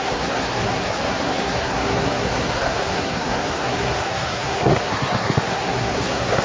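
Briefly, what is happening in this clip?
Steady rushing of water.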